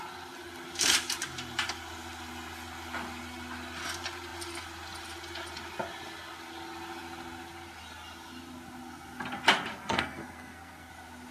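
Caterpillar hydraulic excavator's diesel engine running steadily while it digs soil and loads it into a dump truck, with sharp clanks and knocks from the bucket and boom about a second in and again, loudest, about nine seconds in.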